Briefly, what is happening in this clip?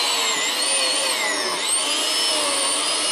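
Electric chainsaw cutting through a log.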